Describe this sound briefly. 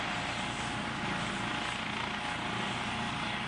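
Eurocopter EC155 twin-turbine helicopter running close by: a loud, steady rotor and turbine noise with a constant whine over it.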